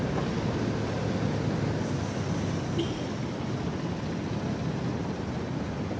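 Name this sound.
traffic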